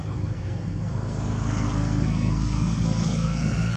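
A motor engine droning steadily, growing louder about halfway through as if drawing nearer, then cutting off suddenly near the end.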